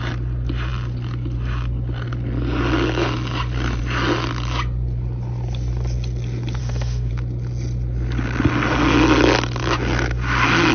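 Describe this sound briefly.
A plastic spoon scraping and crunching through dry, crumbly clumped powder in a clear plastic tub, in irregular strokes that come and go, over a steady low hum.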